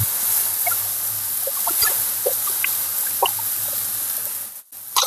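Hot water poured from an electric kettle into a hot wok of stir-fried vegetables: a steady hiss with scattered small pops. It cuts off abruptly near the end, followed by a few brief louder sounds.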